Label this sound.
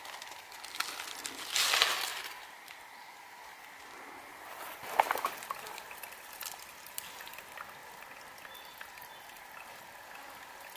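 rustling, water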